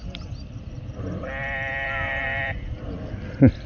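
A single drawn-out animal call at a steady pitch, lasting a little over a second, partway through. Near the end come three sharp, loud knocks in quick succession.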